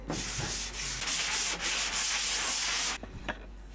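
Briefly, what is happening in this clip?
Hands rubbing and scrubbing hard across a wall surface.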